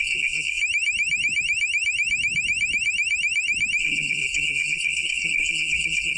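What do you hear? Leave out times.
Battery-powered motion-sensor burglar alarm set off, sounding a loud warbling siren.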